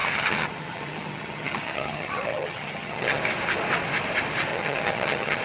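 A frying pan of shredded cabbage cooking with a steady hiss. In the second half, a quick run of light ticks, about five a second, as seasoning is shaken over the cabbage.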